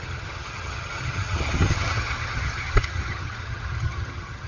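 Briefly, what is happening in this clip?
Fast river water rushing and splashing around a Pakboats folding canoe as it runs a shallow rocky rapid, with paddle strokes in the water and a few sharp knocks.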